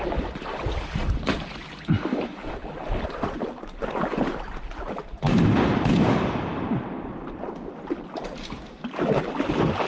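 Two shotgun shots about half a second apart, each ringing briefly through the trees. A couple of lighter knocks come a few seconds earlier.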